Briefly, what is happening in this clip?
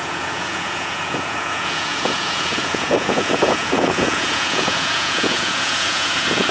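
Rice combine harvester running steadily as it cuts and threshes paddy.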